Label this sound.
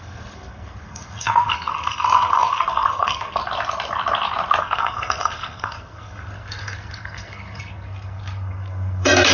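tea pouring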